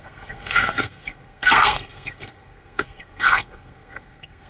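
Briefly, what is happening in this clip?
Mason's trowel scraping wet mortar from a metal pan.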